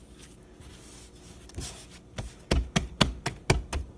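Hands patting and tucking a wet loaf of bread dough into shape on a floured countertop: soft handling, then about seven quick taps in the second half.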